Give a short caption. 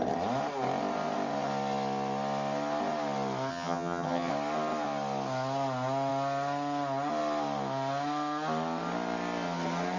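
Petrol chainsaw carving into a standing wooden log. The engine runs continuously, its pitch rising and falling as the bar bites into the wood and is eased off.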